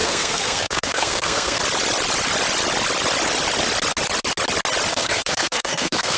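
Steady static hiss from an outdoor wildlife camera's microphone. It is cut by brief dropouts in the sound, twice about half a second in and several times in quick succession later on.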